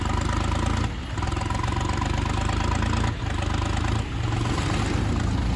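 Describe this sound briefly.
Farm tractor diesel engines, a John Deere 5050D and a New Holland 3630, running hard under load while chained together in a tractor tug of war.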